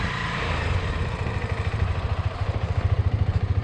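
Royal Enfield Himalayan 411's single-cylinder engine idling with an even, rapid pulse. The sound cuts off abruptly near the end.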